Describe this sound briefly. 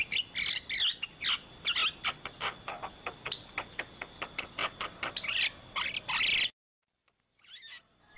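Javan myna singing vigorously: a fast, unbroken stream of sharp clicks, chatters and short rising whistles.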